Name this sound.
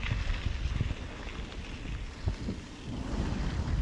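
wind noise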